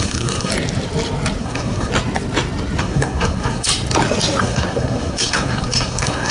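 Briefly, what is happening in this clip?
Close-up chewing of a bite of crispy fried chicken.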